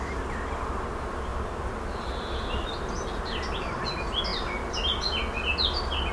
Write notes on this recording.
at the edge of opencast Tagebau Hambach, near village Niederzier, bees in a hazelnut tree, distant traffic, (Sony PCM D50)